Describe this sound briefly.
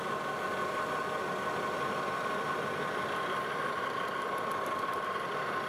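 Lodge & Shipley engine lathe running steadily, its gearing giving a constant whine over a mechanical hum.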